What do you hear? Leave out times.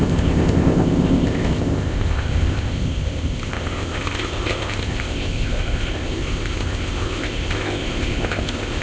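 Mountain bike riding over a rough, rocky trail. Wind buffets the microphone, and the bike and tyres rattle and knock over the rocks.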